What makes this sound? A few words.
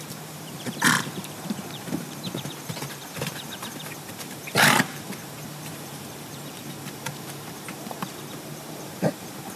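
horse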